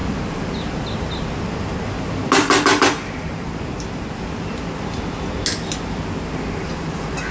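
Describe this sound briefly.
Red spatula stirring cooked rice in a pan and knocked against the pan.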